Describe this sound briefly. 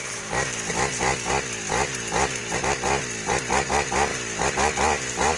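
Backpack brush cutter's small petrol engine blipped on and off the throttle in a rhythm to play a 'tune'.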